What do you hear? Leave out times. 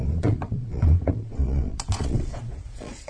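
Plastic packaging rustling and crinkling as it is handled.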